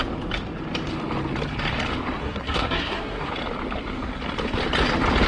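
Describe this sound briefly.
Downhill mountain bike running down a dirt trail.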